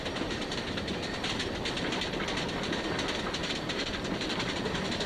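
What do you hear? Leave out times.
Steam locomotive hauling a carriage past as it gathers speed, running loud and steady with wheel clatter.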